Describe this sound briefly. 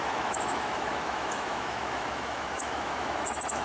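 Small songbirds chirping in short high calls.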